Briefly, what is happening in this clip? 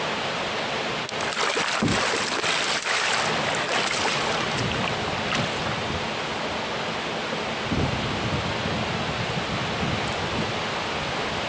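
Large wels catfish thrashing at the surface beside the boat as it is reached for.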